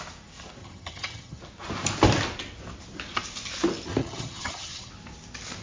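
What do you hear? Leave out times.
Handling noises: gloved fingers rubbing and pressing on false nail tips, with scattered light taps and scrapes.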